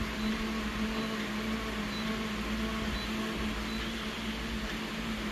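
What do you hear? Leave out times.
Steady hum with a low tone and hiss from an office multifunction copier standing ready, its fans running, with a few faint low thumps.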